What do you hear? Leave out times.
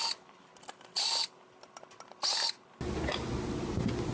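A screwdriver turning out small screws from an aluminium light-box casing.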